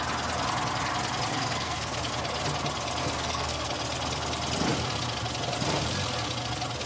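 1968 Morris Minor's 1098 cc A-series four-cylinder engine idling steadily, heard close up in the open engine bay.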